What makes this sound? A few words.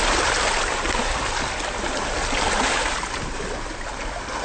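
waves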